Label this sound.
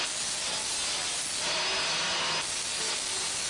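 power tool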